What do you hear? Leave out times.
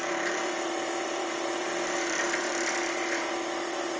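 Grizzly G0733 wood lathe running steadily at about 2,100 rpm with a constant whine.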